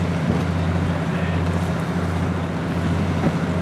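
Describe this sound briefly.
A ship's engine running close by.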